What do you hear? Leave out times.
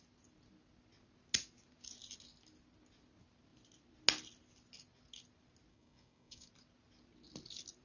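Small red multitools, a Victorinox Classic pocket knife and an imitation of it, having their tiny scissors and nail-file tools folded and opened: sharp metallic snaps as the spring-backed tools click shut or open, with softer clicks and scrapes between.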